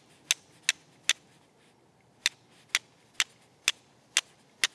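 A piece of flint striking the spine of a high-carbon steel Mora knife to throw sparks onto char cloth: ten sharp clicks, four quick ones, a pause of about a second, then six more at about two a second.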